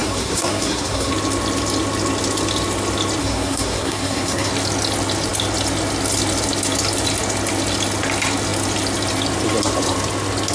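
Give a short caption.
Pork binagoongan simmering in a frying pan on a gas stove, a steady hiss.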